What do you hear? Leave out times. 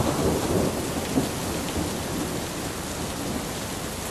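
Thunderstorm: steady rain falling throughout, with thunder.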